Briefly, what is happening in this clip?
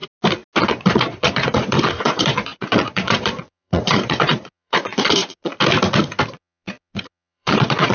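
Fast touch-typing on a computer keyboard, about 65 words a minute: rapid keystroke clicks in runs broken by brief pauses.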